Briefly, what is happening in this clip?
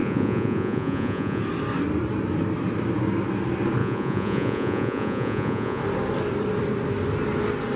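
A pack of dirt-track sport modified race cars with their engines running hard at racing speed. It is a steady, dense engine noise that swells and eases as the cars pass.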